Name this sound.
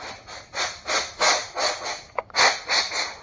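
air blow gun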